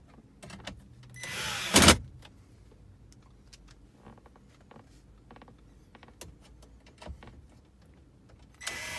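Cordless electric screwdriver driving the two screws that hold the dashboard screen bracket: a short motor whir about one and a half seconds in that ends in a brief loud burst, then a longer whir near the end ending the same way. Light clicks of hands and tool on plastic trim between.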